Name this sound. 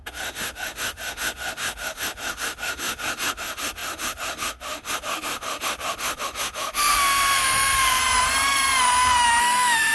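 hand saw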